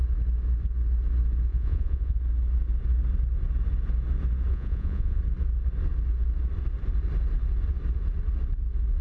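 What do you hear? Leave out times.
Four-wheel-drive vehicle driving along an unsealed gravel road: a loud, steady low rumble of tyres on gravel, with the engine's hum holding an even pitch underneath.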